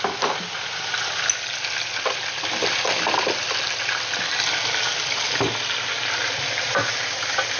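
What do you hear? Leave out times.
Chunks of chicken sizzling as they fry in a pan, with a steady hiss. The pieces are stirred, giving frequent short scrapes and knocks of the utensil against the pan.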